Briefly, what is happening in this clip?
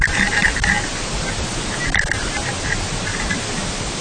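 Underwater recording.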